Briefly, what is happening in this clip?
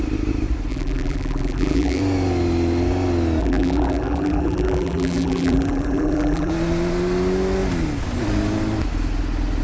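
Sportbike engine running at a steady cruise over wind and wet-road noise.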